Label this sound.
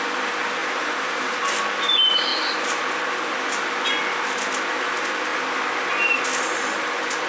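room tone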